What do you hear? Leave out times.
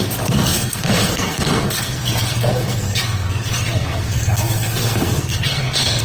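A basketball being dribbled on a paved court.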